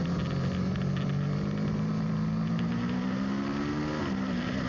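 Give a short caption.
Aprilia sportbike engine heard from the rider's seat.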